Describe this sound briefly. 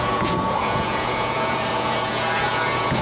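Large-format eco-solvent inkjet printer running a print job: the print-head carriage sweeps across the media with a steady whir over a constant hum.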